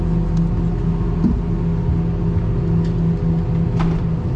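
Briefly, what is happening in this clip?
Ski-resort gondola running.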